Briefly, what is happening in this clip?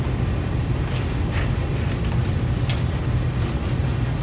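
Scissors cutting through folded construction paper: scattered light snips and paper rustling over a steady low room hum.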